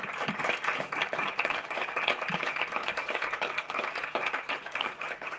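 Audience applauding: many people clapping at once in a steady patter.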